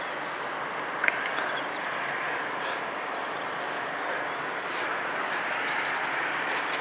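Diesel freight locomotive approaching in the distance: a faint, steady rumble and hiss that grows slightly louder, with a few short high chirps over it.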